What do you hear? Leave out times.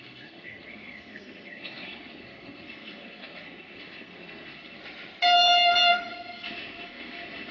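A train approaches sounding its single-pitch horn in about ten blasts, mostly short, the last two longer.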